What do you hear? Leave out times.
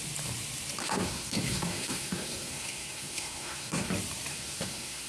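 Cubes of pork fatback sizzling steadily as they fry into crackling in a metal pot.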